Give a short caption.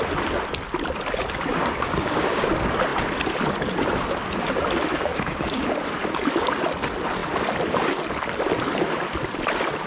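Lake water lapping and splashing along the hull of a moving kayak, a continuous wash broken by many small sharp splashes and drips.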